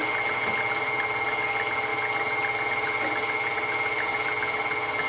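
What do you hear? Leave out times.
A small electric motor runs with a steady whine.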